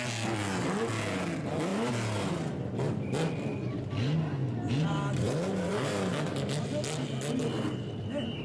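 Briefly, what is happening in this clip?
Several straight-piped old Japanese car engines revving over and over, their exhaust notes rising and falling and overlapping, with crowd voices underneath.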